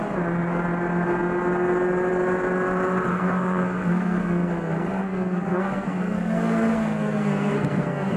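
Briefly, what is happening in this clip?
Chevrolet Corsa race car's engine running hard at high revs, heard from inside the cabin. The engine pitch holds, drops and climbs again several times as the driver shifts gears and lifts and reapplies the throttle.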